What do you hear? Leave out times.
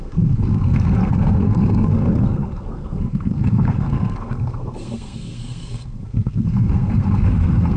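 Scuba diver breathing through a regulator underwater.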